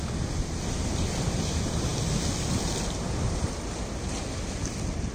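Wooden fishing trawler motoring past, its engine running under the rush of its bow wave and wake, with a heavy, uneven low rumble throughout.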